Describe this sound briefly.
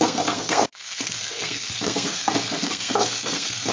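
Sliced onions sizzling in hot oil in an aluminium kadai, being sautéed toward golden brown, with a metal spatula scraping and tapping the pan over and over as they are stirred.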